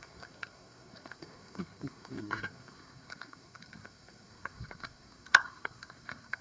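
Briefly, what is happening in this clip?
Scattered, irregular light clicks and crackles.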